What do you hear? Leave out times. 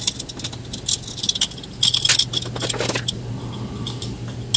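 Two tight screws being worked out of the metal faceplate bracket of a PCI Express adapter card: scattered small metallic clicks, scrapes and clinks in short clusters, beginning with a sharp click. The screws are stubborn and hard to turn out.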